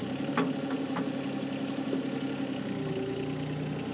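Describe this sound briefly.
Volvo EC20 mini excavator's diesel engine running steadily, heard from the operator's seat as the machine moves and swings its arm.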